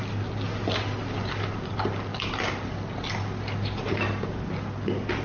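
Close-up crunching of a deep-fried vegetable egg roll being bitten and chewed. A crisp bite comes at the start, then scattered crackles of the fried wrapper as it is chewed, with a louder crunch about two and a half seconds in.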